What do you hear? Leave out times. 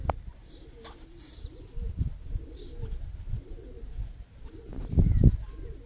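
Soft low cooing-like bird calls with a few faint high chirps, broken by several low thumps.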